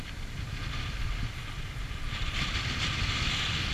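Wind buffeting the camera's microphone: a steady low rumble with a rushing hiss that swells about two seconds in.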